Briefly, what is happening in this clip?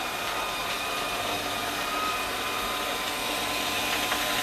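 LG Hom-Bot robot vacuum running: a steady whir of its suction fan and brushes with a high whine over it, the whine wavering slightly in pitch now and then, with a few faint clicks.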